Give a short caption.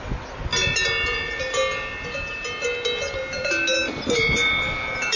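Several cowbells on grazing cows clanging irregularly at different pitches.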